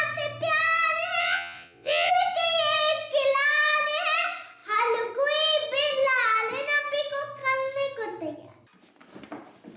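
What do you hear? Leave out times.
A young girl singing unaccompanied in a high child's voice, in phrases of held, wavering notes with short breaks between them.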